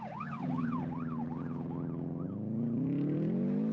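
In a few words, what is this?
siren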